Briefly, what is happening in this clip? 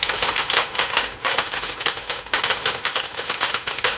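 Rapid, irregular plastic clicking and clacking of a two-player Iron Man vs Hulk fighting toy, its punch controls being mashed by both players.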